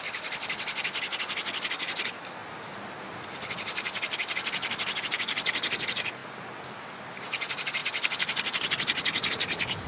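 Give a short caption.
Hand-drill friction fire: a Canada goldenrod spindle spun between the palms, its tip grinding in the pilot hole of a wooden hearth board with a fast pulsing, dry scratch.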